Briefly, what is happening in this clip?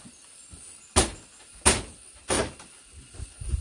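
A series of sharp knocks.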